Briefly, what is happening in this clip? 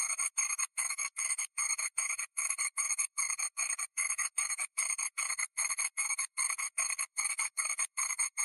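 Audio worn down by more than ten thousand repeated re-encodings.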